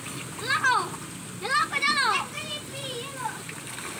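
Children's high-pitched voices giving a few short calls, over splashing and water as they wade in a shallow muddy stream.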